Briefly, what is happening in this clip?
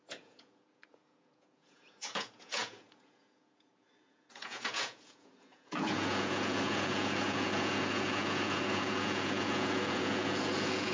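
A few sharp clicks and knocks as a chuck key tightens a caliper guide pin in the lathe chuck.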